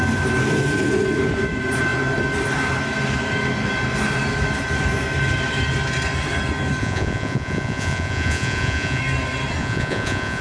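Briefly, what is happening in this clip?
Norfolk Southern manifest freight train's cars rolling past at close range: a loud, steady rumble of wheels on rail with clicking over the rail joints, and a steady high tone held over it.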